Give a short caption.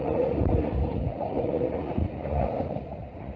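Melbourne Metro X'Trapolis 100 electric suburban train pulling out of the station, its wheels rumbling along the rails.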